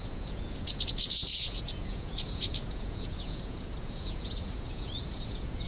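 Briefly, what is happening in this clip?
European goldfinches twittering at a seed feeder: short, high chirping notes scattered throughout.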